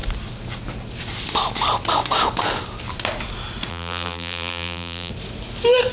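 A run of sharp clicks and taps from a baby's hands patting a laptop's keyboard and trackpad, followed near the end by a short baby vocal sound.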